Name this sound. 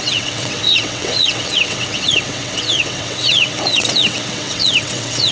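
chick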